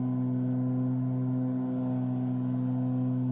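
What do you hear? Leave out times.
Cabin drone of the Aero Commander 500S Shrike Commander's twin piston engines and propellers at climb power, steady and loud.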